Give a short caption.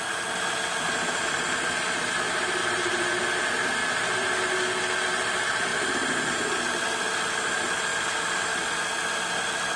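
Sieg mini lathe running steadily under power, a steady high whine over a hiss, as the turning tool faces off the head of a steel M6 bolt spinning in the chuck.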